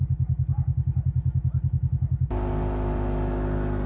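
Polaris RZR XP 900 side-by-side's parallel-twin engine, first a low, rapid, even throbbing of about ten beats a second. About two and a half seconds in it switches abruptly to a steady running drone with several held tones as the machine drives on.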